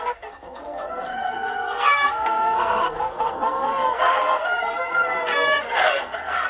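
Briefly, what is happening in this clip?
A flock of exhibition-type Rhode Island Red chickens calling over one another: hens clucking, with roosters crowing among them. The calls overlap with no break.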